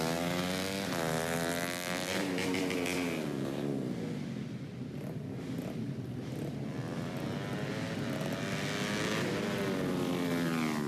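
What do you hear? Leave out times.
Yamaha Jupiter underbone race motorcycles with small single-cylinder four-stroke engines, revved hard as they ride past. The pitch rises and falls over and over with throttle, gear changes and each pass.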